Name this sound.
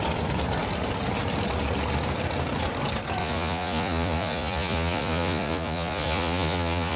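car engine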